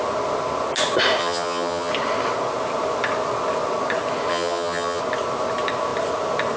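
Small clicks and faint, irregular ticks of a hand hex driver turning screws out of a plastic RC differential case, the sharpest pair of clicks about half a second in.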